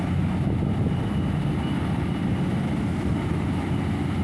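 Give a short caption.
Passenger hovercraft's engines and twin ducted propellers running at power as it leaves the beach and heads out over the water.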